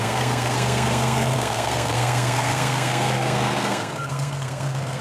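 Monster truck engine running hard at high revs, then easing off about four seconds in.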